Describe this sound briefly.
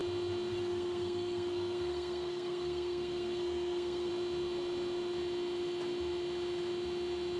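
Fendt tractor pulling a Horsch corn planter.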